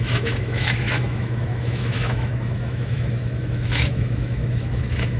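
Leaves being plucked by hand off the thin branches of a bonsai tree: small irregular snaps with leaf rustling, roughly one every second or so, over a steady low hum.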